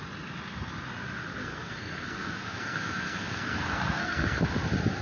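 A motor vehicle's engine growing steadily louder as it approaches, loudest near the end.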